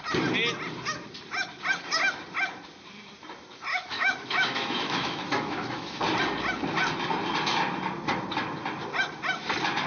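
Kelpie barking in quick, short, repeated yaps while working sheep in the yards. A broad rattling, shuffling noise joins about six seconds in.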